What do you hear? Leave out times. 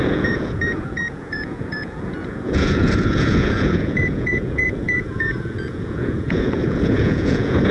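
Airflow rushing over the microphone of a paraglider in flight, in gusts that rise and drop abruptly.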